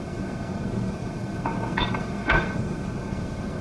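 Light clinks of the heat-resistant insulating beads on a galley range element's flexible cables as they are handled: two small clicks about two seconds in and a sharper one just after, over a steady low hum.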